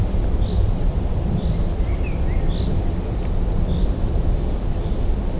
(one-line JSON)
{"title": "Unnamed Road, Black lake - Blak lake", "date": "2019-06-10 13:11:00", "description": "very quiet ambience at the Black lake. (roland r-07)", "latitude": "54.72", "longitude": "17.66", "timezone": "GMT+1"}